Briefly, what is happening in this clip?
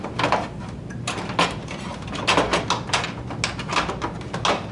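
Light clicks and knocks of plastic on plastic as a dryer's drum support is aligned and slid into the front panel by hand.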